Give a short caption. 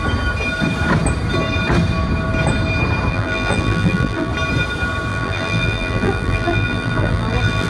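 Train running noise heard from aboard a moving car: a steady rumble under a constant whine.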